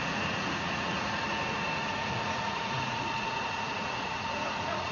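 Isuzu FVZ water tanker truck spraying from its roof water cannon: a steady rushing noise of the engine-driven pump and water jet, with a steady high whine over it.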